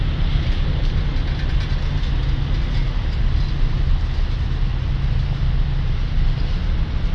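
Steady low rumble of city street traffic and road noise.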